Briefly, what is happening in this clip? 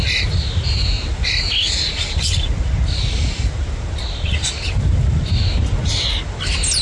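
Common starlings calling: a busy, continuous run of short chattering calls, with a few sharp clicks, over a steady low rumble.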